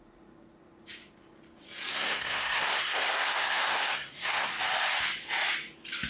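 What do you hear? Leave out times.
Dry green floral foam being cut and rubbed by hand, a gritty rasping in three long stretches.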